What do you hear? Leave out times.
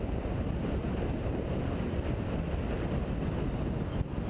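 BMW F650GS motorcycle running at road speed.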